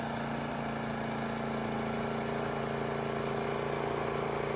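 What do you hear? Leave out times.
Tracmaster 740 two-wheel tractor's petrol engine running at a steady speed, driving a 75 cm power harrow through the soil, with a constant engine note that grows slightly louder.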